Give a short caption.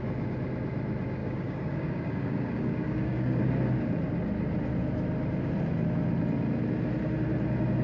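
Mercedes-Benz Citaro city bus's rear-mounted engine idling while the bus stands still, its note shifting slightly a few times.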